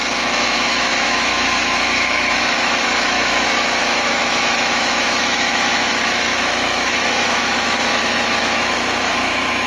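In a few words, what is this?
buffing wheel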